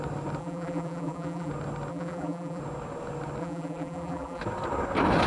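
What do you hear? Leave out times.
Steady road and engine noise heard from a dashcam car.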